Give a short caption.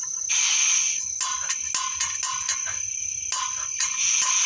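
Crickets chirping in a steady high trill over the clicks, taps and knocks of a portable butane camp stove being handled and its gas canister fitted.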